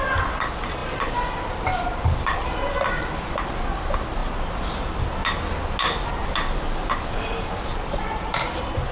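Wooden rolling pin clicking and knocking on a marble rolling board as paratha dough is rolled out: a quick, irregular run of light ticks, about two a second, a few louder than the rest.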